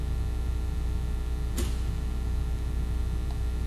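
Steady low electrical hum, like mains hum in the audio feed, with a single sharp click a little before the middle.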